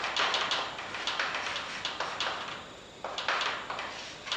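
Chalk writing on a blackboard: a run of quick scratching strokes and taps as symbols are written, with a short pause about three seconds in.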